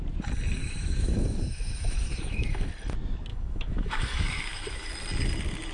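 Fishing reel whirring as line pays out on a cast. The first run falls in pitch as the spool slows, and a second whir follows about a second later. Low wind rumble on the microphone sits underneath.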